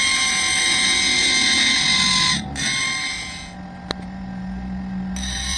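Hacksaw cutting through an iron pipe: a scraping rasp with a steady metallic ring from the pipe. It eases off in the middle, with a single sharp tick, and picks up again near the end.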